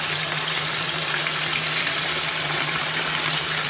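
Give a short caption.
Small whole fish frying in hot oil in a pan.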